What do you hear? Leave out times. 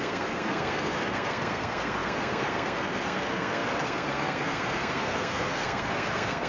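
Steady rushing wind noise buffeting the camera's microphone on a moving motorcycle, mixed with tyre and road noise; no distinct engine note stands out.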